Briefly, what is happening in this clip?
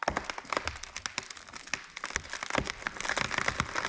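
A felled tree going over.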